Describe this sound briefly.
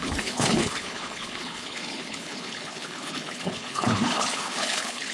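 Water trickling steadily.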